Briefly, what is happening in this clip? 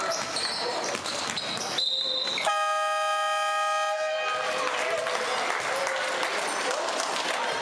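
Basketball game in a hall: a loud crowd shouting, with a basketball bouncing on the court.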